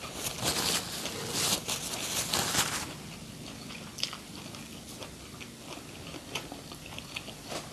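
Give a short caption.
A person biting and chewing food close to the microphone.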